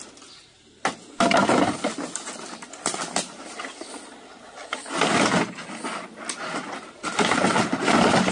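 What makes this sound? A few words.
knocking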